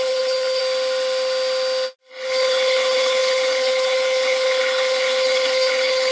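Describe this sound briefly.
Bandsaw running with a steady whine.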